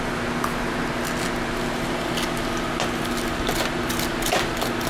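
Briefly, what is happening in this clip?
A spoon scraping the seeds out of halved acorn squash, with scattered light clicks and taps, over a faint steady hum.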